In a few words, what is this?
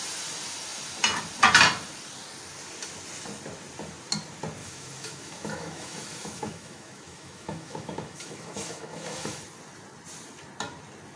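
cooking pot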